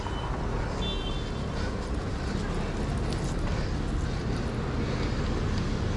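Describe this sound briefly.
Traffic on a city street heard from a moving bicycle.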